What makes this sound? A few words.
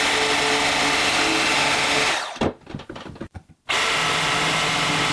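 portable bandsaw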